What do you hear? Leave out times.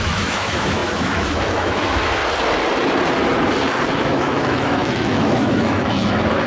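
MiG-29 fighter's twin turbofan jet engines at full power during takeoff and a steep climb.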